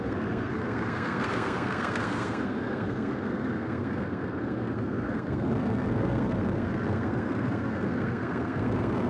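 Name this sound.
crane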